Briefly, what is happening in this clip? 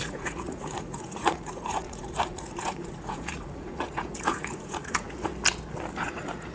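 Close-miked chewing of fried Spam and rice: wet mouth clicks and smacks at an irregular pace. There are light clicks of a wooden spoon and chopsticks against a wooden bowl, over a steady low hum.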